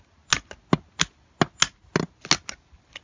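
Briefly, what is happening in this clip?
Hammer striking the back of a steel blade held against juniper stump roots to cut them.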